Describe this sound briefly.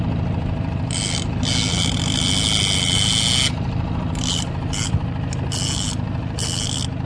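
Small Honda outboard motor running steadily at trolling speed.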